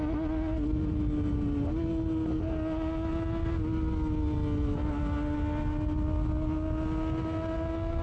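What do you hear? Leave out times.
Kawasaki ZX-6R's inline-four engine through an SC Project exhaust, pulling under way over wind rush.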